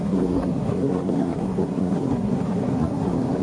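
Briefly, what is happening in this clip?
Airboat's engine and large air propeller running at cruising speed: a loud, steady drone.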